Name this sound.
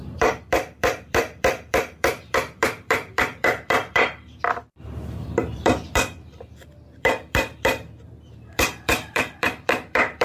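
handsaw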